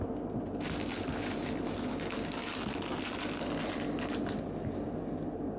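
Puppy chewing and tugging at a plush toy: scratchy rustling and crinkling in a run of bursts from about half a second in, loudest around the middle.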